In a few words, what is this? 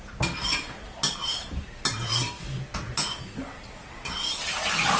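spoon and bowl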